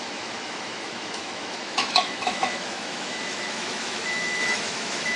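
Chicken pieces sizzling in oil in a frying pan, a steady hiss. A few sharp utensil clinks come about two seconds in, and a thin high tone comes and goes in the second half.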